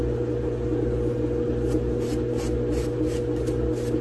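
Steady low electrical hum, with a run of soft, quick scratching strokes in the second half from a small paintbrush brushing paint onto the edge of a foam block.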